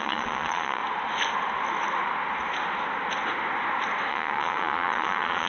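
Steady hiss of distant road traffic, with a few faint ticks.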